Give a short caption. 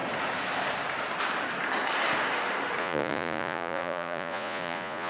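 Ice hockey play in an indoor rink: skates scraping the ice, with sharp clacks and thuds of sticks, puck and boards scattered throughout. Players' and onlookers' voices call out several times over it.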